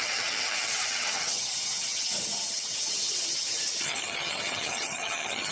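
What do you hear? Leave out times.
Plasma torch of a CNC pipe cutting machine hissing steadily as it cuts through square steel tube.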